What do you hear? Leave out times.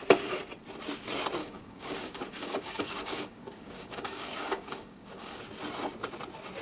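A cloth rag rubbed by hand over a metal toolbox.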